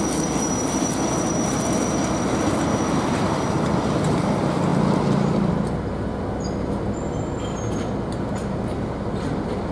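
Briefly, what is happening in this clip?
Freight wagons of a diesel-hauled work train rolling past.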